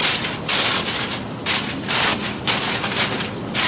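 Sheet of aluminum foil crinkling as it is folded loosely around a rack of ribs, in a series of short, irregular crackling bursts.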